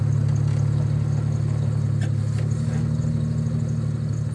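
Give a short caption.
Jeep Grand Cherokee 4.0-litre straight-six idling steadily through a 'fart can' aftermarket exhaust tip, a low, even exhaust note, with a few faint clicks.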